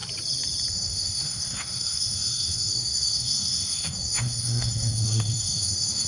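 Steady high-pitched chorus of insects, with a few faint scattered clicks.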